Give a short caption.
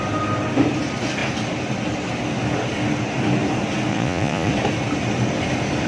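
A steady, loud mechanical roar with a low hum running under it, and a few scattered clicks and knocks.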